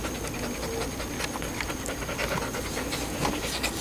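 Husky puppy panting faintly close to the microphone, with a few small clicks.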